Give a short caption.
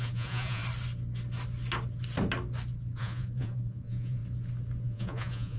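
Hand scrubbing along the edge of a fiberglass boat hatch cover, cleaning the surface around drilled-out holes before they are filled with epoxy.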